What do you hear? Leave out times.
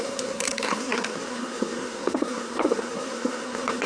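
Clicks, knocks and scraping as metal parts of a four-stroke grass trimmer engine (crankshaft, flywheel, piston) are handled and fitted by hand.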